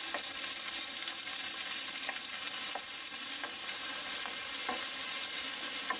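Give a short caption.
Chopped spring onion sizzling steadily in hot oil in a metal pan, with occasional short scrapes and taps of a wooden spoon stirring it.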